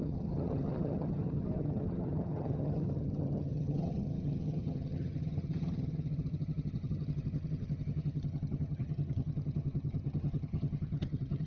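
Kawasaki Vulcan 500's parallel-twin engine heard through fishtail exhaust tips with homemade silencers, running under way. From about halfway it drops to low revs with a clear, regular pulsing beat as the bike rolls to a stop.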